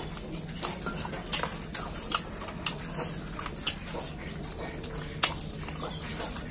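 Eating sounds: faint chewing and mouth smacks, heard as a dozen or so irregular sharp clicks, over a steady low hum.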